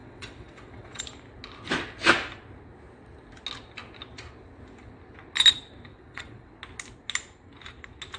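Irregular light metal clicks and clinks of a shaft-mounted rocker arm assembly and its pushrods being handled and set onto a Chrysler big-block cylinder head. The sharpest click comes a little past six and a half seconds in.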